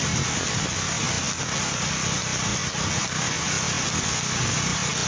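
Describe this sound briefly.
A road vehicle's engine running steadily.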